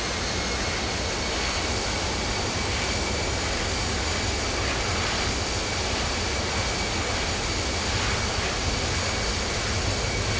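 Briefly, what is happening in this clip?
Airbus A320 jet engines spooling up for takeoff.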